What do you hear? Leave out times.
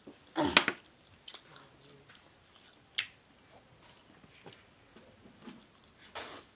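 Mouth eating sounds from someone eating fried bora fritters: scattered faint crunches and clicks of chewing.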